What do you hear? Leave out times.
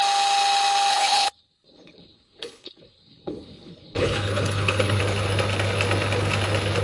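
Metal lathe running in two stretches.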